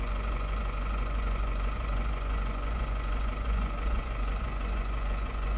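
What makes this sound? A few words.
truck engine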